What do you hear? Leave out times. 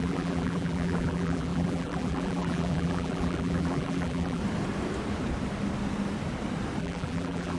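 Car ferry's engines and propellers running, heard on deck: a steady low hum over a loud, even rush of machinery and churning water.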